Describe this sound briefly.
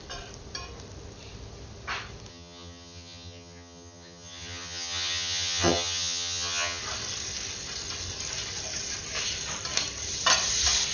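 Abalone sizzling on a hot teppanyaki griddle.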